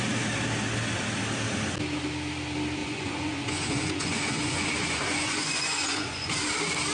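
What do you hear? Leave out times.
A woodworking power tool's electric motor running steadily.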